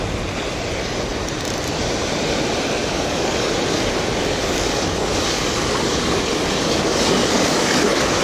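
Small waves breaking and washing over shoreline rocks, a steady rush of surf that swells somewhat louder near the end, with wind on the microphone.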